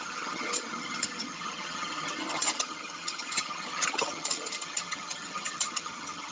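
Light metal clicks and knocks at irregular intervals as an angle grinder and small steel parts are handled and fitted into a welded steel frame; the grinder is not running.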